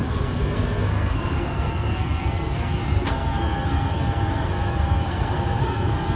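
Electric passenger train running at speed, heard from inside the carriage: a steady low rumble of the wheels on the track, with a faint steady whine that comes in about halfway through.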